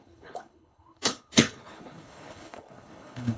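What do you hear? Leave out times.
A spoon clinking against a brass bowl of milk: a few sharp clinks.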